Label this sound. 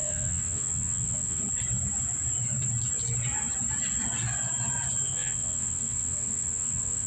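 insects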